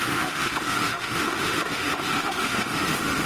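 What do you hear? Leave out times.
An engine running steadily.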